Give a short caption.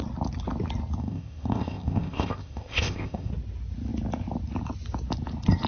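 Kitten eating from a ceramic bowl: faint, irregular small clicks of chewing.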